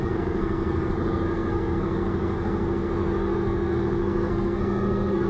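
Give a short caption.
1996 Mercedes-Benz O405N2 city bus engine running steadily with a constant hum.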